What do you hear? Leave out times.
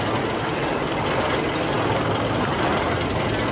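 Steel Vengeance's roller coaster train running on its steel track over the wooden support structure: a steady rushing roar that grows louder.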